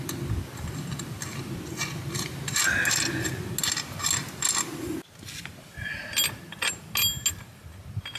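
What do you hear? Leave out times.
Hand wrench working a nut on a bolt of a Tucker snow groomer's steel track cleat: bunches of quick ratcheting clicks and metal clinks, with pauses between.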